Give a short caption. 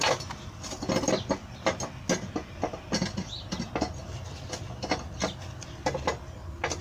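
Scattered clicks and knocks for the first two-thirds.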